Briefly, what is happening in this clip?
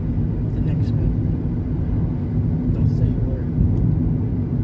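Steady low rumble of a car's engine and tyres on the road, heard from inside the moving car, with a steady hum and a few faint clicks.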